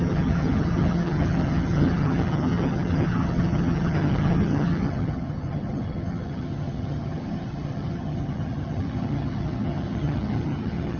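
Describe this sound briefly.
Fast brown floodwater rushing through a concrete culvert and over the fields, a steady noise, with wind buffeting the microphone.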